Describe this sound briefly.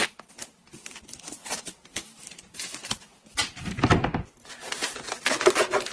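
A run of short clicks, taps and rustles from hands handling items in clear plastic organizers. Soft plastic-wrapped tissue packs crinkle and their wrapping tears.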